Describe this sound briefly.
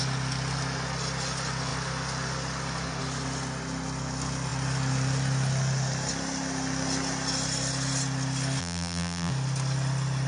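Gas engine of a radio-controlled Poulan lawnmower running steadily.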